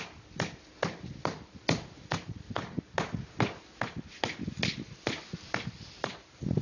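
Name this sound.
knocking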